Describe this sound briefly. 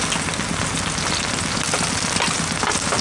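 Beef frying in butter and fat in a large wok: a steady sizzle with scattered crackling pops.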